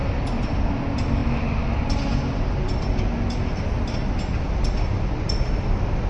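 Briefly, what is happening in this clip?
Body shop background noise.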